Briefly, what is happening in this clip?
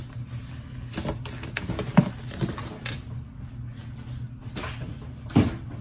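Boxes and packaging being handled and set down: scattered clicks, taps and light knocks.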